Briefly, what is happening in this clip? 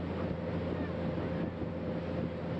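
Motorboat engine running steadily under way while towing, over the rush of its wake and wind buffeting the microphone.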